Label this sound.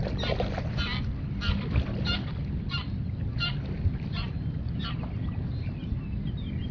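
waterfowl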